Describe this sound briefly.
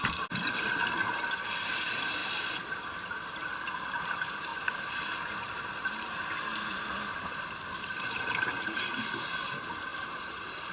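Scuba diver breathing through a regulator underwater.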